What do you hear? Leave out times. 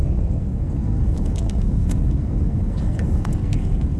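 Airbus A321neo cabin noise on descent: a steady low rumble of airflow and engines heard from a window seat.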